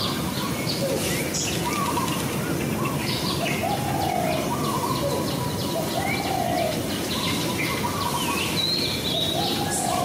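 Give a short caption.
Birdsong outdoors: several birds chirping and twittering.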